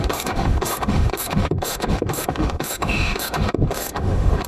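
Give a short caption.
Ratchet wrench on a long socket extension clicking in quick repeated strokes as it backs out a rear seatbelt anchor bolt from the car's floor pan.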